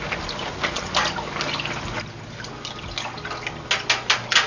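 Dye bath sloshing and splashing in a stainless steel pan as a skein of wool yarn is pushed under by a gloved hand, a run of louder splashes near the end, over a steady low hum.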